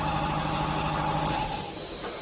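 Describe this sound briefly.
Multi-head piston liquid filling machine running through a fill cycle: a steady, loud hum with a few sharp clicks.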